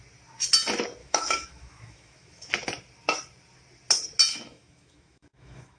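Metal spatula clinking and scraping against an aluminium kadai and a steel plate as fried lentil fritters are lifted out of the oil: about six sharp clinks, mostly in pairs, with quiet between them.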